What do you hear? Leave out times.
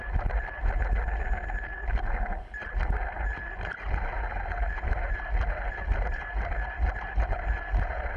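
Onboard sound of an RC car driving: a steady motor and gear whine over a heavy rumble of the chassis and tyres on concrete, heard through a microphone mounted on the car.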